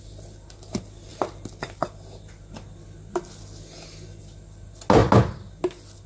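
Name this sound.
spoon on bowl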